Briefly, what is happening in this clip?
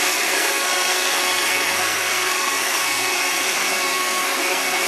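Stihl battery chainsaw running and cutting into a wooden log, carving the deep top-to-bottom grooves of a pumpkin's ridges.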